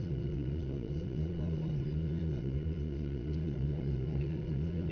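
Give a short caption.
Steady cabin drone of a Boeing 737-800 parked at the gate: a constant low hum with a faint, steady high-pitched whine over it.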